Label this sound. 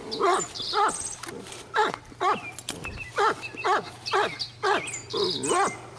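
dog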